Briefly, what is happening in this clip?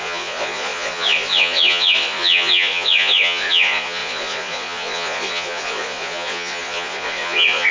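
A bird calling over a steady background hiss.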